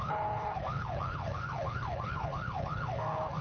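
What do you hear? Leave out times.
Police car sirens.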